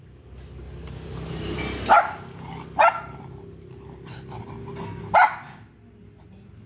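Small dogs, a Pomeranian and a Lhasa apso, barking at each other in a play fight: three sharp barks, two close together and a third about two seconds later.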